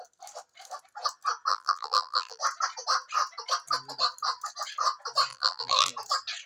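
Chukar partridges calling: a rapid series of short chuck notes, sparse at first, then about five a second from about a second in.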